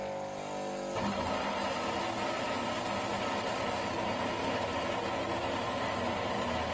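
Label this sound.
cold saw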